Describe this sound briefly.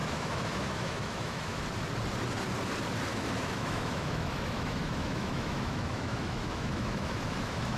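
Mountain creek rushing fast over bedrock slabs in a small cascade: a loud, steady rush of water.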